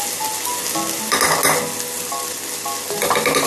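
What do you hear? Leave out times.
Sliced shallots, tomato and spices sizzling in hot oil in a nonstick kadai while a spatula stirs and scrapes the pan.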